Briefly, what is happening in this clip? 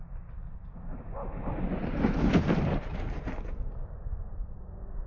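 Wind buffeting the microphone over a steady low rumble.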